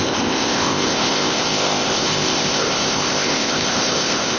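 Turbine aircraft engine running steadily: an even roar with a constant high-pitched whine over it.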